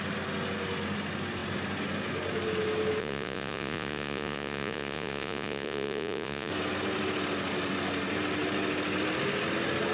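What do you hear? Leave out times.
Diesel engine of a Renault forest-fire tanker truck running at low revs as it crawls over a rough dirt track, its pitch rising and falling with the throttle. It grows steadily louder as the truck comes closer.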